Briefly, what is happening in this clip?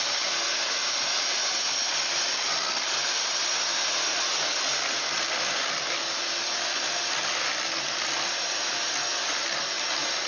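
Electric hand mixer running steadily, its beaters whipping mashed potatoes in a stainless steel saucepan.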